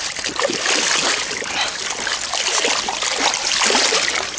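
Irregular water splashing and sloshing as a speared carp struggles on the spear.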